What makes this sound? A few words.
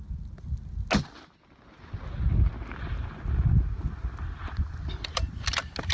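rifle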